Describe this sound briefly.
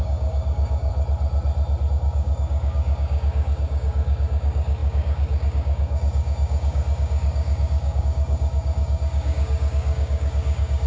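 Freight train of covered hopper cars.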